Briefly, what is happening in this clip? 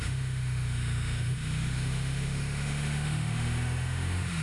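Motorcycle engine running under way, its note rising and falling with the throttle.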